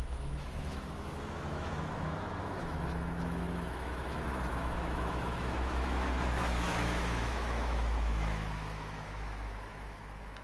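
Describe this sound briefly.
Motor vehicles passing by on a road.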